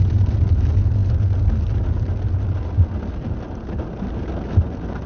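Heavy rain pattering on a car's roof and windshield, heard from inside the cabin, over the low rumble of the moving car, which eases off about halfway. Two dull thumps stand out, one past the middle and one near the end.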